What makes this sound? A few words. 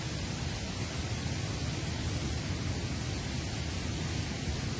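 rain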